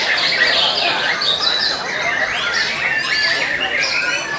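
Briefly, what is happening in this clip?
White-rumped shamas (murai batu) singing, a dense run of overlapping whistles, trills and chattering phrases without a break.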